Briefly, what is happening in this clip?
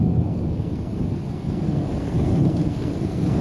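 Thunder rolling and rumbling almost without a break during a night thunderstorm, over steady rain.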